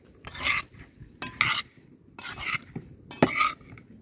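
Sliced boletus mushrooms being mixed by hand in a metal pot: short rustling scrapes and knocks of the pieces against the pot, about one a second.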